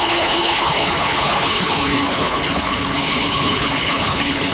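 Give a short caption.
Electric multiple units at a platform: a Southeastern Class 375 Electrostar pulling away, its traction motor whine rising in pitch, while a Thameslink Class 700 Desiro City runs in alongside and slows to a stop, its motor tones falling.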